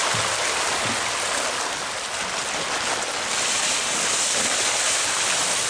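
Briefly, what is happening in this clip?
A dense school of striped catfish (tra) splashing and thrashing at the water's surface in a feeding frenzy over pellet feed, a steady mass of splashing.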